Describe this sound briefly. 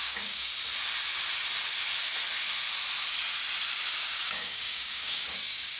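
Portable steam autoclave hissing steadily as steam escapes from the valve on its lid.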